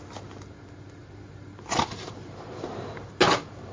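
Two brief rustles of plastic-wrapped packets being handled, one about two seconds in and a second near the end, with quiet between them.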